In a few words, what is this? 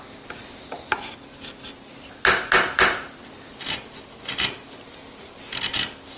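chisel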